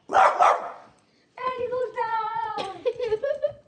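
A French bulldog barks twice in quick succession just after the start, loud and sharp. After a short pause comes about two seconds of a held, slightly wavering vocal sound at a steady pitch.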